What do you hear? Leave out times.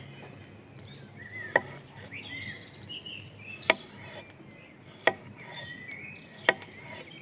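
Chef's knife cutting small red potatoes on an end-grain wooden cutting board.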